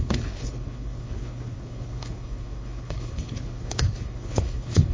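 Playing cards being handled and sorted in the hand: faint scattered clicks, with a few soft knocks, one right at the start and more near the end.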